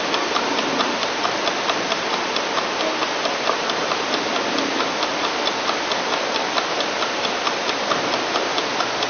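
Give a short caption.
Mechanical wind-up kitchen timer ticking steadily and faintly, with a couple of slightly louder clicks later on.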